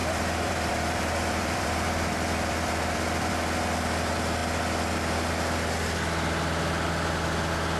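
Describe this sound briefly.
Light touring aircraft's engine and propeller droning steadily in cruise, heard inside the cabin as a loud, even low hum.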